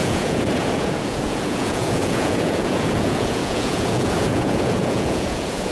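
Steady rushing wash of water waves, swelling and easing a little.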